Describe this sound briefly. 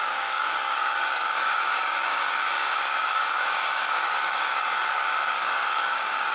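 Steady drone and rush of a powered paraglider in flight: engine and propeller noise mixed with wind, with no change in pitch or level.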